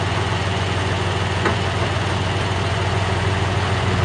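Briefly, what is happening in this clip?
Diesel engine of a Magirus fire engine idling steadily.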